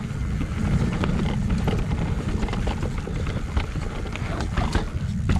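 Cube Two15 downhill mountain bike on VeeTire Snap WCE tyres rolling fast down a dry trail: wind buffeting the microphone, with a constant clatter of clicks and knocks from the tyres over rough ground and the bike rattling.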